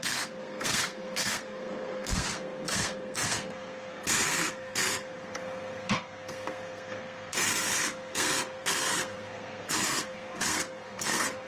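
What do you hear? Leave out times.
Arc welding on steel roll-cage tubing.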